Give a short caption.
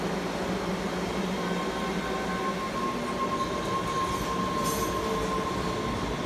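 MBTA Red Line subway train running through the underground station, its motors and wheels on the rails, with brief high whines at times.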